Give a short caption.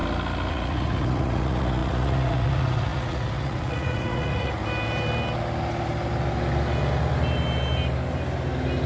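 Belarus 510 tractor's diesel engine running steadily under heavy load as it pulls a fully laden sugarcane trolley.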